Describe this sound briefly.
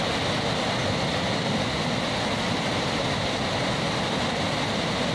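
Floodwater on the River Thames pouring through a lock weir's sluice gates, a steady rush of water with the weir running close to its limit.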